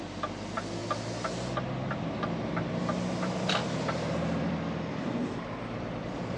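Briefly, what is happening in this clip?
Scania P410 truck's diesel engine pulling away and accelerating.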